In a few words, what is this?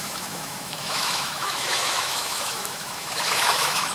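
water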